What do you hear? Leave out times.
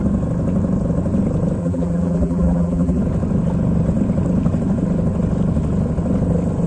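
Small outboard motor on a dinghy running steadily.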